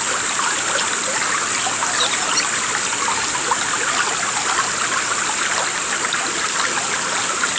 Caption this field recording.
small creek entering the baltic sea at the seashore